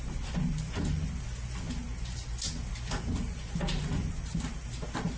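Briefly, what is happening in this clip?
Lid of a glass reptile terrarium being handled and slid: scattered knocks and clicks.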